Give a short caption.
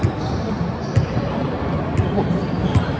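Basketballs bouncing on an indoor court floor, with many knocks heard throughout, over a steady murmur of many voices echoing in a large sports hall.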